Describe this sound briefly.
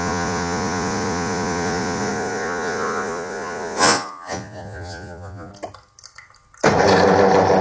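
Krups Orchestro 889 espresso machine's pump running steadily while it brews espresso.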